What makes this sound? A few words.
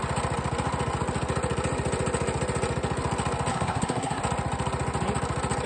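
petrol engine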